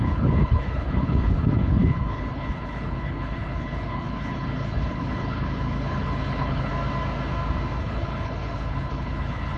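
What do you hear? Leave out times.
Approaching Union Pacific diesel freight locomotives, the engine rumble growing steadily louder.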